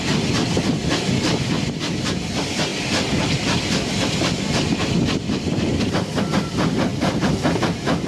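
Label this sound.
steam locomotive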